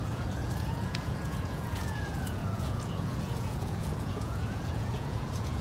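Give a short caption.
Emergency-vehicle siren wailing.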